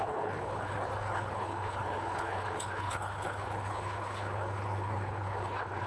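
The tug's Cummins marine diesel engines running steadily with a low, even hum. A few light clicks come about three seconds in.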